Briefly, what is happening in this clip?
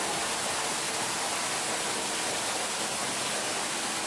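Man-made waterfall cascading down a rock wall: a steady splashing rush of falling water.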